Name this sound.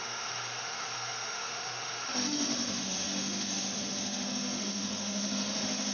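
milling machine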